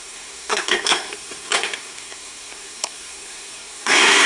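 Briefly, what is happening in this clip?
A few clicks as the blender jar and lid are handled.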